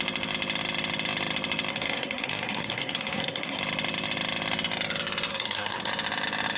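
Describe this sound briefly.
ESP 34 two-stroke petrol engine of a 1/5-scale RC buggy running on its first start, idling a little rough because it is set very rich and still burning off assembly oil.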